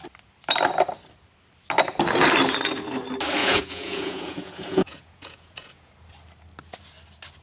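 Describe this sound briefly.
A shovel scraping into and scooping sand.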